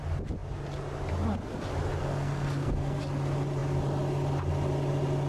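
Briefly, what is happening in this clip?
The 2025 Ram 1500's 3.0-litre inline-six idling steadily, hot after towing close to 11,000 pounds up a steep grade, with its low oil pressure warning on. Wind buffets the microphone.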